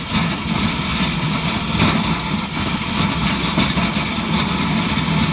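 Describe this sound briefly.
Heavy snowplow machine's engine running steadily under load as its V-shaped blade pushes snow along a road, with a constant rushing noise.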